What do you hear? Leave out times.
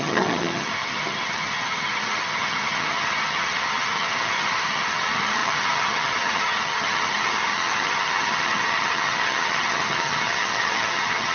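Gas blowtorch flame roaring steadily while it heats a pile of ammonium dichromate.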